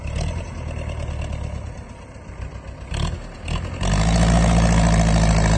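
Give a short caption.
Belarus tractor's diesel engine running at low revs.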